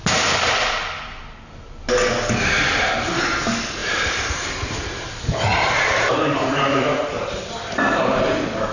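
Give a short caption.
A barbell loaded to about 220 kg set down on a rubber gym floor on each of six deadlift reps.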